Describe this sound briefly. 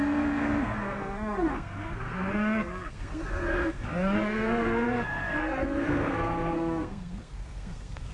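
A herd of cattle mooing, many overlapping calls one after another, over a steady low rumble.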